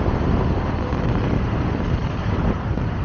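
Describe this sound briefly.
Ride on a motorcycle taxi through city traffic: a steady mix of engine, tyre and surrounding traffic noise, heaviest in a low rumble.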